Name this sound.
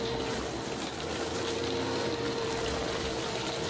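vacuum cleaner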